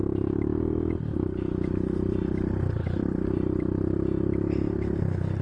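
Suzuki dual-sport motorcycle engine running under steady throttle while riding a dirt trail, holding an even pitch with short drops about one, two and a half and five seconds in.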